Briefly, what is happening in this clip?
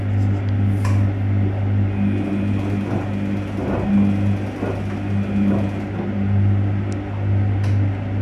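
Daewoo DWD-FT1013 front-loading washing machine running with its drum turning wet, soapy laundry: a steady low motor hum that swells a little now and then, with faint water sloshing and a few small clicks.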